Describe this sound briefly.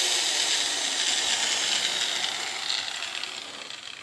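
Angle grinder running under power as a test of its newly fitted switch.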